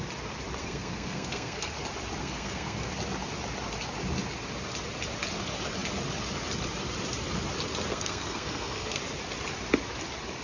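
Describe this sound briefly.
Pouring rain hissing steadily.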